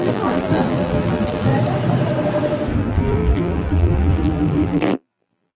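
Busy street noise with indistinct voices and a steady low hum from traffic, cut off abruptly just over four and a half seconds in and followed by silence.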